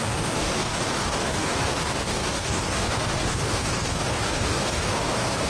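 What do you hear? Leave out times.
Steady rush of muddy floodwater pouring down a swollen stream and river, an even noisy wash of sound.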